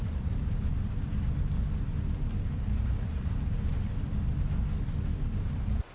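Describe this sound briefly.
Futuristic room ambience.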